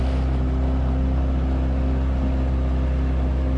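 Outboard motor running at a steady speed, pushing a small aluminum boat, with a steady low drone and water rushing along the hull.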